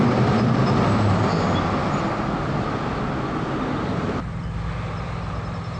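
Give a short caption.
Freeway traffic.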